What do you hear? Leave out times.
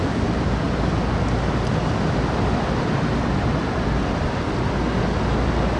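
Steady rushing noise of wind and rain, with wind buffeting the microphone in an uneven low rumble.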